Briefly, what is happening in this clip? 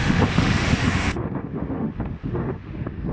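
Wind buffeting the microphone in gusts throughout.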